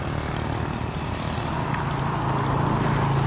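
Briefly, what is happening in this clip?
A motor vehicle passing on the road.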